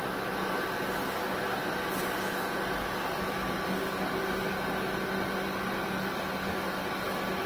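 Steady low hum with a faint high whine over a soft hiss, the running noise of a desktop gaming PC.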